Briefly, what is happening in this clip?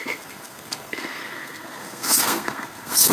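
Doberman sniffing and snorting with short breathy bursts.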